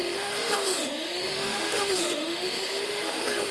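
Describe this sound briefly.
Hamilton Beach Big Mouth Pro centrifugal juice extractor running as papaya pieces are pressed down its feed chute.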